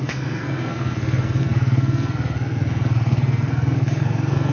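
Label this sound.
engine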